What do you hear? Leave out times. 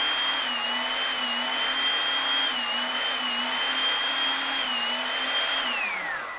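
Electric hydraulic pump for a hydraulic torque wrench starting up and running steadily, a hum with a high whine that dips slightly in pitch now and then as it drives the wrench.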